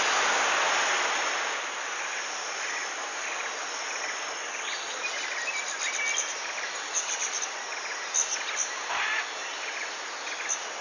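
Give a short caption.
Rain and rushing water in the rainforest.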